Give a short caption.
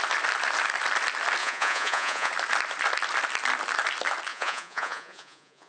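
Audience applauding.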